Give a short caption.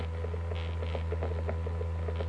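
A fake 'ultrasonic' USB washing machine running in a tub of water.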